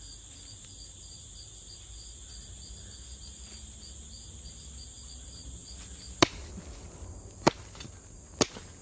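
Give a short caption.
Sharp knocks of a machete chopping wood.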